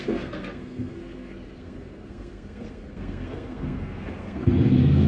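A cotton bedsheet rustling as it is shaken out and pulled over a mattress on a wooden bed frame. Near the end comes a loud low rumble, lasting under a second, that stops suddenly.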